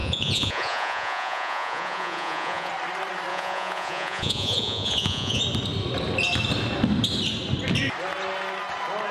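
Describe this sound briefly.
Basketball being dribbled on a hardwood gym court, with indistinct voices in a large hall.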